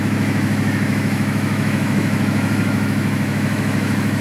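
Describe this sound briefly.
Tigé wakesurf boat's inboard engine running steadily under way at surfing speed, a constant low drone, with the hiss of the churning wake above it.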